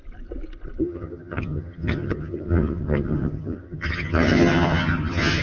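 Muffled underwater sound picked up by a GoPro submerged in a swimming pool: a low rumble with scattered bubble clicks. A little over three and a half seconds in comes a loud rush of churning water and bubbles lasting about two seconds.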